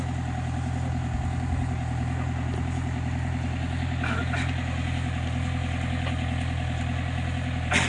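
Mini excavator's diesel engine running steadily, a low even drone, with a single brief clank near the end.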